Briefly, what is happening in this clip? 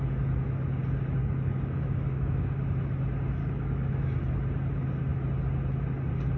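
Bucket truck's engine idling steadily, a constant low hum, with a few faint clicks scattered through it.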